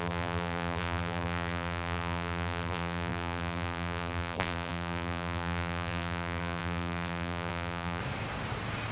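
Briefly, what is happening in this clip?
Steady, high-pitched drone of insects in forest ambience.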